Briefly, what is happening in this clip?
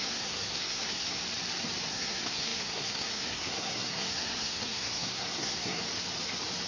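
Dump semi-trailer raising its coal-loaded tipper body: a loud, steady rushing hiss with no change in level.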